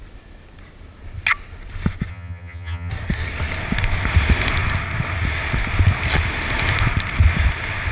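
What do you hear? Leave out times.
Snowboard sliding and carving through deep powder snow.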